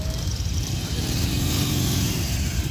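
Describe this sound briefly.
A slow parade of Harley-Davidson motorcycles rumbling past close by, a steady low engine drone from many bikes.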